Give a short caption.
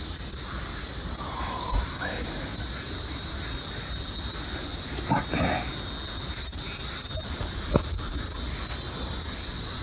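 Insect chorus: a steady, high-pitched shrilling drone in several layers, unbroken throughout.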